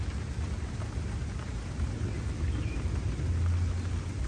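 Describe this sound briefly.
Thunder rumbling over steady rain.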